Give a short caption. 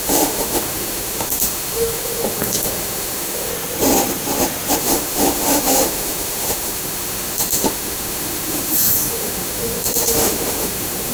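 Soft, scattered clicks from a computer mouse and keyboard, about a dozen at irregular spacing, in a small room.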